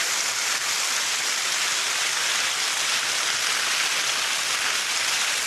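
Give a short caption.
Steady rush of a small waterfall pouring down a rock face and splashing onto the stone.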